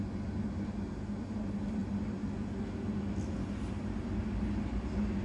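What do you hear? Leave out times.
Steady low rumble with a constant hum, played through a television's speaker.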